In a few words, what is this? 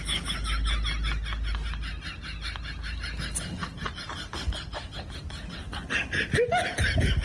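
laughter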